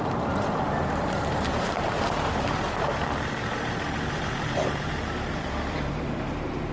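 A BMW X5 SUV rolling slowly over paving stones and pulling up, its engine running with tyre noise, and a few short clicks and crunches from the tyres about halfway through.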